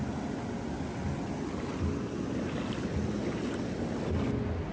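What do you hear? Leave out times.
Feet wading and sloshing through a shallow, ankle-deep creek, with a steady rush of water and wind noise.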